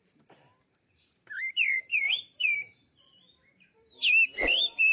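Oriental magpie-robin singing loud whistled phrases: three rising-and-falling whistles about one and a half seconds in. After a short pause come sharper, shrill notes near the end, with one sharp knock among them.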